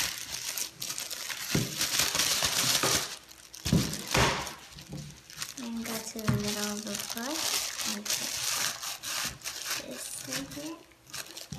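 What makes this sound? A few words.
plastic bag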